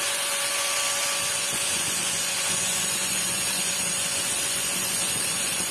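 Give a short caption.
Electric angle grinder running continuously, its disc grinding down an old, pitted steel knife blade: a steady motor whine over a harsh grinding hiss.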